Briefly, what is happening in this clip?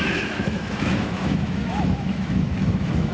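Steady crowd noise in a football stadium, with a few faint distant shouts.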